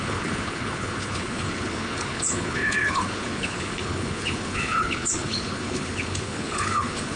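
Small birds chirping in short scattered calls, with a few thin, high, down-slurred notes, over a faint steady hiss.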